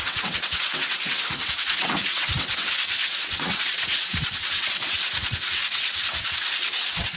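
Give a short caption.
Hands rubbing and massaging a man's head and neck close to the microphone.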